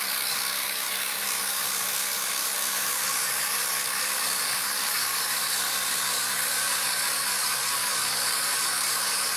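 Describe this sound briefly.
HILTI 12-volt cordless impact driver hammering steadily under heavy load as it bores a 1¼-inch speed bore spade bit into wood.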